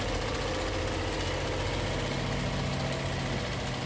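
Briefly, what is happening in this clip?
Janome electric sewing machine stitching fabric at a steady speed.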